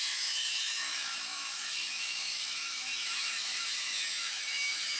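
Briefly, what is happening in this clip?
Angle grinder with a cutoff disc cutting through the stainless steel top of a beer keg, a steady high grinding of disc on metal.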